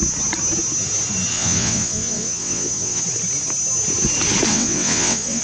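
Steady high-pitched drone of forest insects, one unbroken tone throughout.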